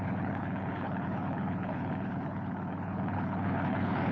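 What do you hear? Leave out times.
Westland Whirlwind helicopter in flight.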